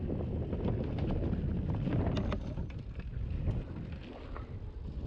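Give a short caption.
Wind rushing over an action camera's microphone, with tyre and drivetrain noise from a hardtail cross-country mountain bike riding fast down a dirt trail. Frequent knocks come from the bike jolting over bumps.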